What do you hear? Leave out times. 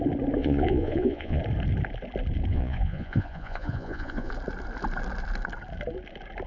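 Underwater sound picked up by a submerged camera.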